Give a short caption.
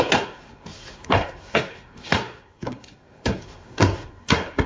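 Sharp clicks and knocks of plastic cargo-area trim being handled and pressed into place.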